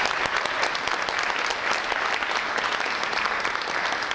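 Audience applauding: many people clapping together in a dense, steady patter.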